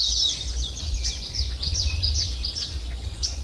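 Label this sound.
birds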